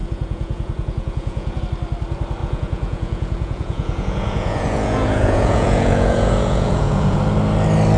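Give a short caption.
Motor scooter engine idling with a fast, even putter after the bike pulls over and stops.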